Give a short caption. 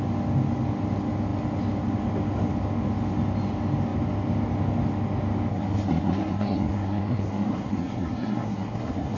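Interior running noise of a Class 345 electric train travelling at speed: a steady rumble and hum.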